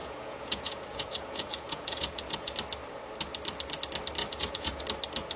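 Small pushbutton clicked repeatedly by hand, several sharp clicks a second with a brief pause a little past two and a half seconds in. Each press steps a TTL program counter one count.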